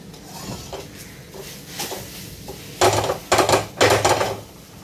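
Perforated steel ladle stirring and scraping semolina, sugar and banana around a metal kadhai. There is a sharp clink at the start and a run of louder scrapes between about two and a half and four and a half seconds in.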